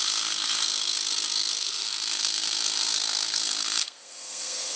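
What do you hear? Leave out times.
Pneumatic needle gun (needle scaler) working rusty, painted chassis steel back to bare metal.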